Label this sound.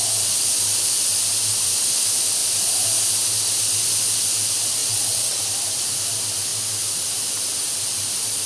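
hiss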